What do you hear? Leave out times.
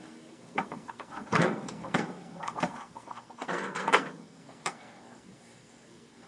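Screwdriver working the terminal screws of an electric water heater element as the wires are unhooked: scattered faint metal clicks and scrapes.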